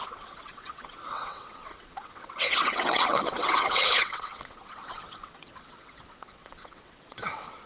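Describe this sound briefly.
Water splashing and sloshing around a camera at the water's surface.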